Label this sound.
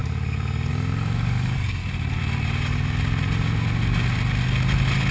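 motorcycle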